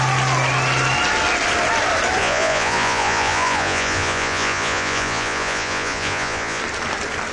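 Applause from a group, with a few short cheers early on over the band's last held chord, which stops about a second in; the clapping fades away toward the end.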